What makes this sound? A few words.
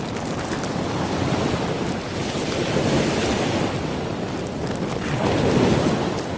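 ocean waves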